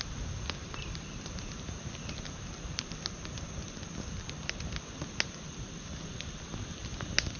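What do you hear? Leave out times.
Campfire crackling, with scattered sharp pops.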